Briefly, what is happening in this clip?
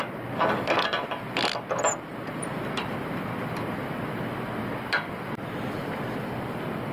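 Hand socket ratchet wrench clicking in repeated quick bursts, with clinks of metal tools, as a bolt is tightened.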